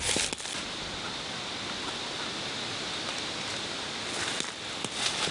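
Steady outdoor hiss with a few sharp crackles and clicks of a clear plastic bag being handled as freshly cut oyster mushrooms are put into it.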